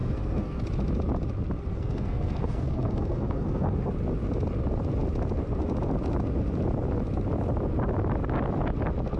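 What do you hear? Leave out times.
Wind rushing over the microphone of a camera on a moving bicycle, with the bike's tyres rolling over a concrete path; a loud, steady rumble with scattered small ticks.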